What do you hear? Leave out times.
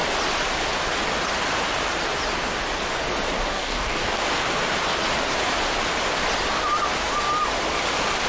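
Ocean surf on a beach.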